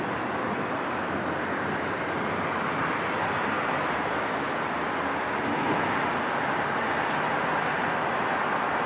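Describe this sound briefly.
Steady outdoor noise of a city at night, a low even hiss and rumble like distant traffic, with no distinct firework bangs.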